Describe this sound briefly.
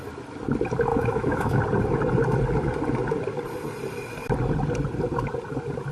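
A scuba diver breathing through a regulator underwater.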